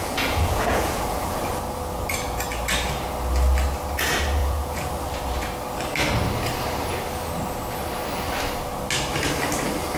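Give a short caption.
Hands handling a circuit board and clear acrylic kit parts on a cutting mat: a scattered series of sharp clicks and taps as the pieces are moved, fitted and set down, over a faint steady hum.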